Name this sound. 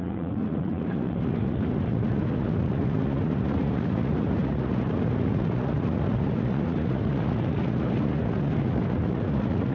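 jet engine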